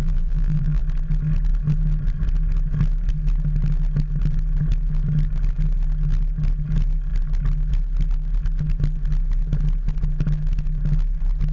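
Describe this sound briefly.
Mountain bike rolling over a rough dirt and gravel track, heard through a camera mounted on its handlebars: a steady low rumble with many small knocks and rattles from the bumps.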